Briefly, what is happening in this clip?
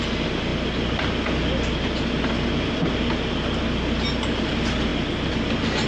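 Tools and hard plastic tool cases clattering and clicking as they are rummaged through and handled, with sharp knocks scattered throughout.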